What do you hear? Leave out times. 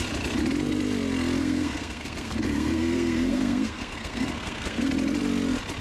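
Motorcycle engine running under load, revving up and down over and over.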